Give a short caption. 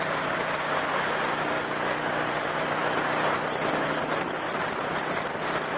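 A car being driven at road speed.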